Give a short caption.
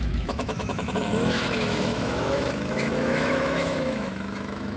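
Drag-racing cars, a red Ford Mustang and a T-bucket hot rod, revving their engines through burnouts at the starting line.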